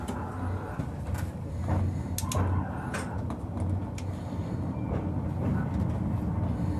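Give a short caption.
Ikawa Line narrow-gauge train running on the track.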